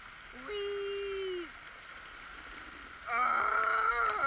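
Steady hiss of a lake fountain's spray raining down on the water around a paddleboard. A man's drawn-out "whee" about a second in, then loud yelling from a little past three seconds.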